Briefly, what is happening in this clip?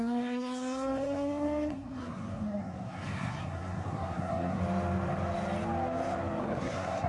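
Drift cars sliding with engines held high in the revs and tyres squealing.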